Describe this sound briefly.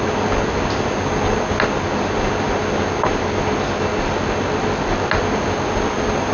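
Sharp single clicks from working a computer.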